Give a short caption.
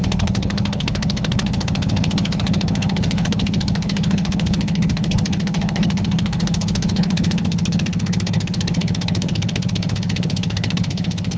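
Fishing boat's engine running loudly and steadily.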